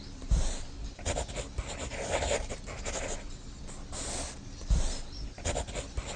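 A pencil scratching on paper in irregular drawing strokes, about one a second, with a couple of dull knocks.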